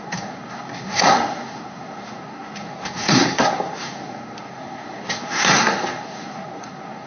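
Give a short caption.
Chef's knife cutting raw peeled butternut squash into small cubes on a cutting board.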